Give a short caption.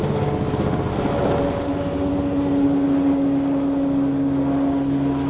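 X-49A compound helicopter flying past at high speed, its rotor and ducted propeller making a loud droning whine over a low rumble.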